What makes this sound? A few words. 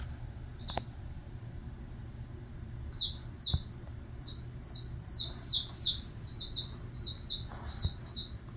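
chick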